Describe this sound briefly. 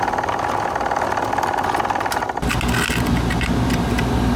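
Key-cutting machine's cutting wheel grinding a notch wider in the bit of a skeleton key, in three bursts.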